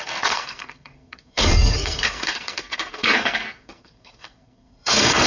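A small cardboard toy box being ripped open by hand in several short bursts of tearing and crackling. The loudest burst comes about one and a half seconds in, and another near the end.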